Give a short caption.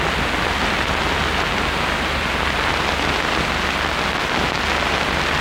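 Old film soundtrack noise.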